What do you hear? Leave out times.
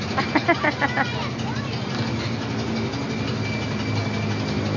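A turning carousel's low, steady drone.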